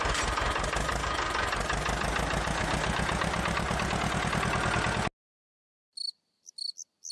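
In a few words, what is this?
tractor engine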